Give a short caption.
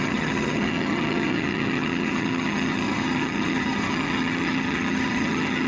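Einhell TC-IG 2000 four-stroke inverter generator being pull-started on choke.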